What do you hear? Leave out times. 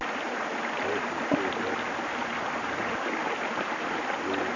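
Creek water rushing steadily.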